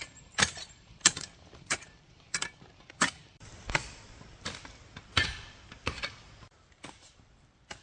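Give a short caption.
Hand hoes chopping into loose soil.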